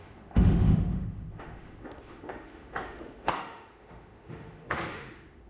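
A series of thumps and knocks: a heavy thud about half a second in, then scattered lighter knocks, a sharp click a little past halfway, and another knock near the end.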